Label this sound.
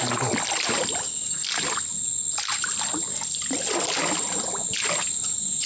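canoe paddle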